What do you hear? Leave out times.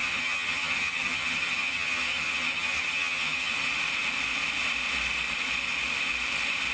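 Turbine engine of a CompARF Flash RC jet in flight, heard from on board the airframe: a steady high-pitched whine over constant wind rush.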